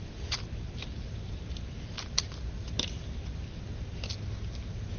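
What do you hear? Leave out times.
Steady high-pitched drone of crickets, with scattered light clicks and scrapes of a spoon scooping potting soil and small plastic nursery pots being handled.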